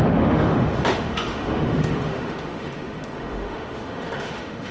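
Rumbling, crackling aftermath of 25 kg of explosive charges blown around the base of a steel-works cooling tower, dying away steadily, with a sharp crack about a second in and a smaller one just after.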